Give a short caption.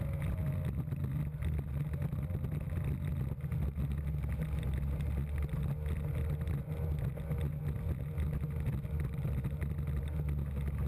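Mercury 2.5-litre EFI V6 two-stroke outboard running hard on a race boat, heard close from onboard, with rushing water and wind.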